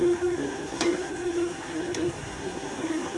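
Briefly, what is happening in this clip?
KitchenAid tilt-head stand mixer running steadily, its flat beater mixing pumpkin puree into beaten sugar and eggs in a glass bowl.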